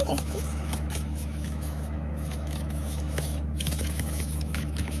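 Stiff cardstock of a pop-up card and its paper folder being handled and folded, rustling with a scatter of light, crisp clicks and scrapes, over a steady low hum.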